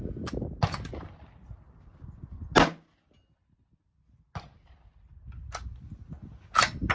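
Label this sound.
rifle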